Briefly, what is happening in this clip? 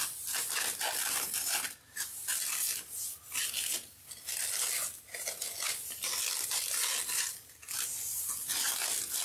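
The ribbon loops and tails of a large ribbon bow rustling and crinkling as they are handled and rearranged. The sound comes as many short, irregular scratchy rustles.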